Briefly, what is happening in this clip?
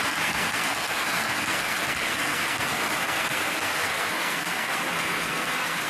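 Model trains rolling on the layout's track.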